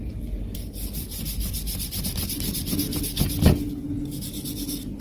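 Bristle brush scrubbed rapidly back and forth over a dot matrix printer's stepper motor and its gear, in fast, even scratchy strokes of about ten a second. The scrubbing stops with a knock about three and a half seconds in, and a few more strokes come near the end.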